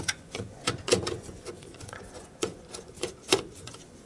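A small screwdriver and wire ends clicking and scraping against the plastic terminal block of a variable frequency drive as a wire is seated and its terminal screw tightened. The clicks come irregularly, a few a second.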